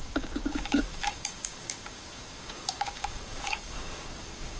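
Small scattered clicks and taps of plastic and rubber as gloved fingers seat a new O-ring on an Isuzu 4JJ1-TCX fuel filter bowl and handle the bowl. The clicks come in a quick cluster in the first second or so and again a few seconds in.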